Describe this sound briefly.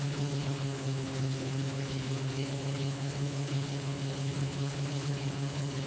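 HMF U580 quadcopter's Gartt 3508 brushless motors and propellers humming steadily in flight, heard from the camera on board.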